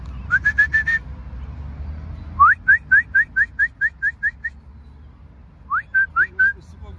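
A person whistling in three quick runs of short rising notes, about four a second, the middle run the longest.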